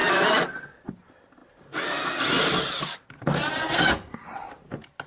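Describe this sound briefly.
Power drill driving screws through a pocket-hole jig's securing holes into a stair tread.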